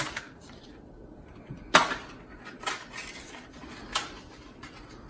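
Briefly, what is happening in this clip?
Hot Wheels blister-card package being opened by hand: irregular crackling, clicking and tearing of the plastic blister and cardboard backing.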